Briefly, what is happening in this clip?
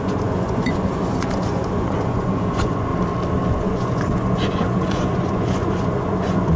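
A steady low hum with faint, scattered ticks and light scratching from small handling noises in a plastic tub lined with paper towel.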